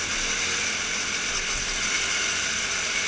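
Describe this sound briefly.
Go-kart engine running hard, heard from on board the kart, its note rising and falling with the throttle.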